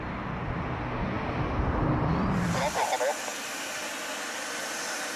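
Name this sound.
jet engine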